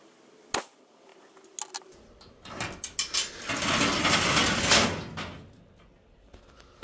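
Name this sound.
handling noise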